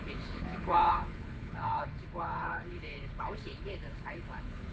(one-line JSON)
{"title": "Legislative Yuan, Taiwan - Speech", "date": "2013-05-26 21:12:00", "description": "Sitting in front of the Legislative Yuan and protesters Civic Forum, Sony PCM D50 + Soundman OKM II", "latitude": "25.04", "longitude": "121.52", "altitude": "11", "timezone": "Asia/Taipei"}